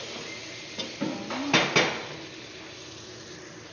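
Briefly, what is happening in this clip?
Chicken sizzling in a pot while a wooden spoon stirs and scrapes it, with a steady hiss throughout.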